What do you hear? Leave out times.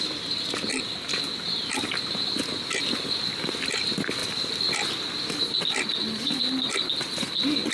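Steady, high-pitched drone of insects.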